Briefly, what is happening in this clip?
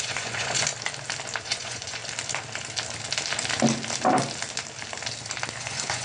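Egg and sliced onion being beaten in a steel bowl, a utensil clicking rapidly against the metal.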